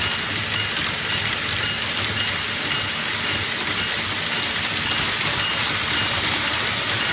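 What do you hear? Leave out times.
Model trains running on the layout's track: a steady, even rattling hiss of wheels and motors, with a faint high whine.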